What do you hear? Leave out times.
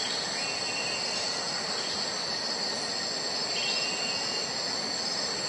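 Tropical rainforest insects buzzing steadily at two high pitches, with short chirps from other insects now and then.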